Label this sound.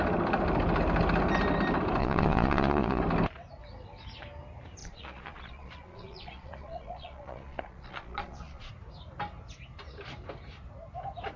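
tractor engine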